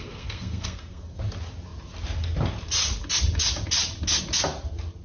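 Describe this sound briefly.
Trigger spray bottle squirting cleaner onto a toilet bowl rim.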